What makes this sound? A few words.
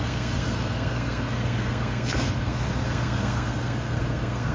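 handling clicks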